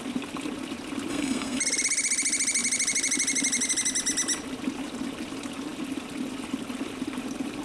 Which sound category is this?
Soundscapes > Nature